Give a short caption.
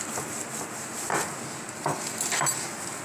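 Metal fork pricking a rolled papdi dough disc on a marble counter.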